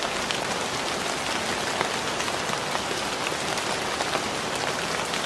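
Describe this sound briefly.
Steady rain falling: an even hiss with a fine patter of individual drops, unchanging in strength.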